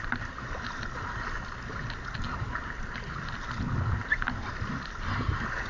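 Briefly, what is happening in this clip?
Double-bladed paddle strokes dipping into the water and water gurgling and splashing around an inflatable kayak, with a few sharp clicks now and then.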